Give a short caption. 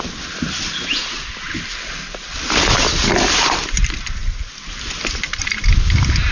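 Small clicks and knocks of fishing tackle being handled in a kayak while a lure is changed, with birds calling in the background.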